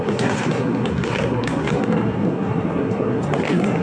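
Plastic candy wrapper crinkling as it is torn open and handled, with scattered short crackles, the sharpest a little before the end.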